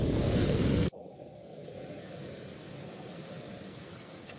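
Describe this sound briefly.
Whitewater rapid.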